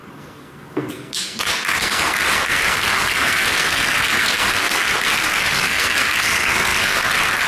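Audience applauding. It starts about one and a half seconds in after a short quiet moment and stays loud, many quick overlapping claps.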